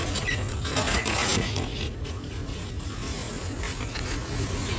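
Crumpled newspaper wrapping rustling and crinkling as hands untie and pull it open, loudest about a second in.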